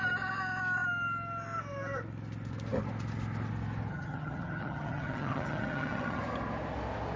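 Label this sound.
rooster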